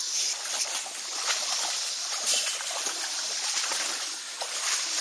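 Water splashing and sloshing as people wade on foot through shallow floodwater, over a steady rush of running water.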